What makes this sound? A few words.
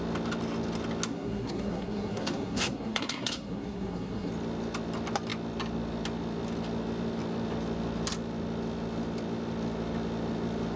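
hand tools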